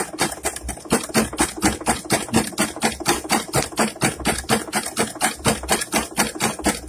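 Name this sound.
embroidery machine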